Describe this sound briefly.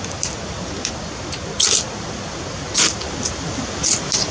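A knife blade shaving thin curls off a dry split stick to make a feather stick, in quick short scrapes.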